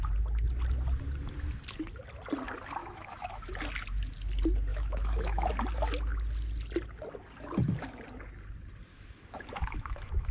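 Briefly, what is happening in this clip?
Canoe paddle strokes in the water.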